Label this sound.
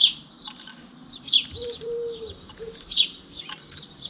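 sparrow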